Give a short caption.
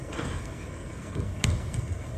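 Basketballs bouncing on a hardwood gym floor.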